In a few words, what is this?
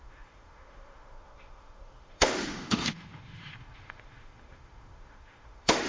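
pistol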